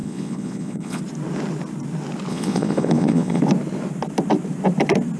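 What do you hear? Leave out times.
Low steady background of wind and water against the kayak.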